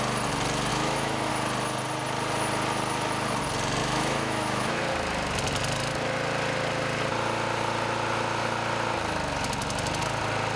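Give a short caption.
Small single-cylinder lawn mower engine running steadily at speed, warmed up to operating temperature.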